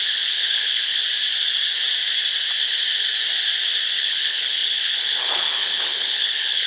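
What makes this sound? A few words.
insects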